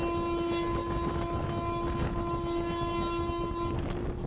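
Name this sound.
train horn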